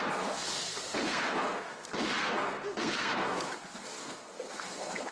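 Four pistol shots, each ringing out and dying away, the first at once and the others a little under a second apart.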